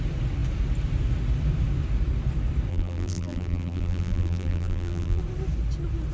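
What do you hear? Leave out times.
Car driving on a wet, slushy road, heard from inside the cabin: a steady low rumble of engine and tyre noise.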